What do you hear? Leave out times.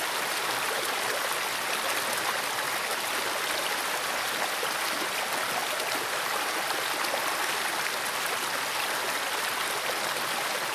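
Fast-flowing creek water rushing over rocks: a steady, even rush with no breaks.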